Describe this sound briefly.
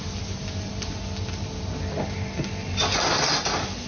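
Red onion frying in oil and butter in a very hot pan on a gas burner, over a low steady hum.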